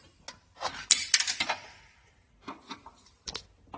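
Light metallic clinks and taps of a screwdriver being handled against a heat-sealing machine's metal frame: a quick cluster about a second in, then a few scattered clicks.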